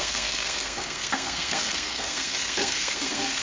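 Salad onions sizzling on the hot cast-iron grate of a Weber Q3200 gas grill, a steady hiss, with a few light clicks of metal tongs as the onions are turned over.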